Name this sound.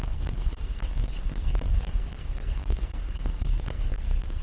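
eagle chick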